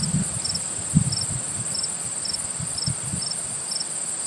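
Insects chirping in the grass: a steady high trill with a shorter chirp repeating about twice a second, under soft low thumps.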